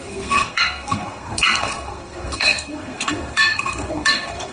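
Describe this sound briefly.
Metal knife and fork clinking and scraping on a ceramic plate while cutting up food.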